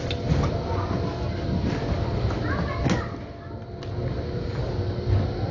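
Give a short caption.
Scissors snipping plastic zip ties off a pet carrier door, several sharp clicks spaced through, over a steady background of voices.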